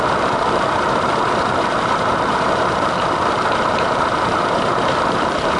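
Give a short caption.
Steady background hum, even and unchanging.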